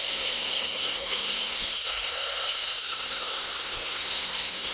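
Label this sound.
angle grinder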